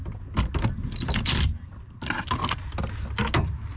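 Cordless driver briefly running a socket onto a hydroboost mounting bolt, with metallic clicks and knocks of the socket and bolt. The loudest moment is a short whir about one and a half seconds in.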